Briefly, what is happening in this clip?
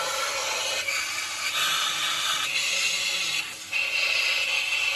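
Compressed-air spray gun hissing as it blasts cleaning fluid onto an engine cylinder head, the hiss shifting in tone as the nozzle is moved over the casting.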